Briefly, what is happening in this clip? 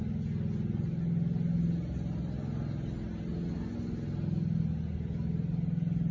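A low engine rumble with a wavering hum, slowly swelling and fading in loudness.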